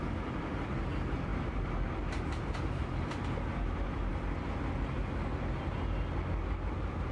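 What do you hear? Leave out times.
Boat engine running: a steady low drone under a broad rushing noise.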